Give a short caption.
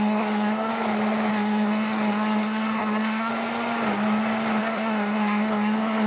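A few sharp clicks and knocks.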